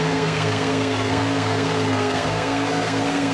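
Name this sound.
truck engine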